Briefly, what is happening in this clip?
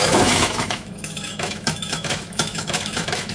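Quarters clinking in a coin pusher machine: a dense run of small metallic clicks as coins drop and knock against the coins on the playfield, over a low steady hum.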